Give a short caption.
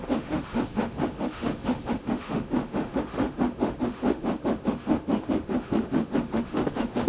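Steam locomotive working.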